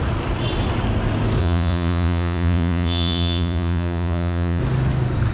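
Street traffic: vehicle engines running and passing in a steady rumble, with two short high chirps, one about half a second in and a longer one around two and a half seconds in.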